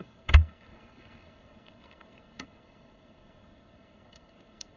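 A canoe paddle knocks once, sharply, against the canoe's hull about half a second in as it is set down. A few faint clicks and taps follow as the spinning rod and reel are handled.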